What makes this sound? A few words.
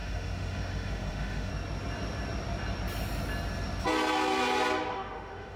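train horn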